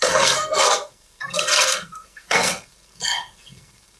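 A steel ladle scraping and stirring chicken pieces around an aluminium karahi, in about four separate strokes with short pauses between them.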